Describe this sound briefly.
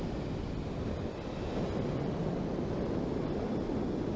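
Wind rushing over the microphone of a motorcycle at speed, over the steady rumble of the Kawasaki Z1000's inline-four engine running on its stock exhaust.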